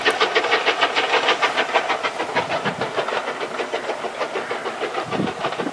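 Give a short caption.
Steam locomotive working away into the distance, its exhaust beating in rapid, even chuffs that steadily fade.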